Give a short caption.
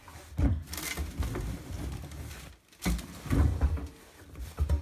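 Towels being pushed by hand into the drum of a front-loading washing machine.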